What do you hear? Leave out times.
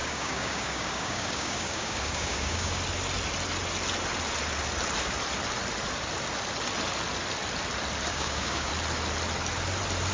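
Floodwater rushing as a steady noise of moving water, with low rumbling wind on the phone's microphone in the first part.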